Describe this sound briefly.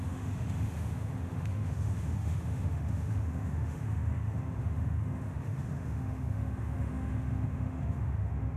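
Distant diesel freight locomotives working along a train across the river: a steady low engine drone at an even pitch, with some wind on the microphone.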